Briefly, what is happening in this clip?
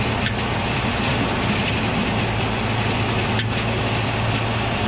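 Tractor engine running steadily with a John Deere flail chopper hitched behind, and a few faint knocks scattered through.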